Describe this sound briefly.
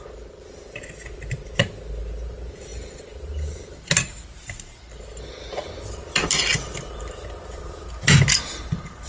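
Metal parts of a garage mortise lock being handled and fitted together: scattered sharp clicks and clinks of the steel cover plate and lock case, with a few louder knocks, over a faint steady hum.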